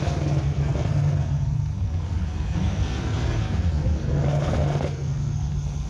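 Car engines running as cars drive slowly past one after another, with a steady low hum and a louder surge of engine noise about four and a half seconds in.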